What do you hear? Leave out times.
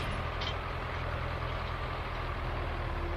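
Tractor diesel engine running steadily under load while it drives a SWAN AGRO RT200 rotary tiller through the soil.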